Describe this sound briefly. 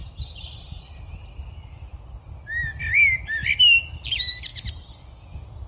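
House sparrows calling: chirps and rapid trilled begging calls from fledglings being fed by the adults, in clusters with short gaps.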